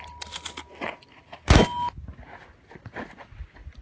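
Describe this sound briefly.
Three 12-gauge shotgun shots from a Stoeger M3000 semi-automatic.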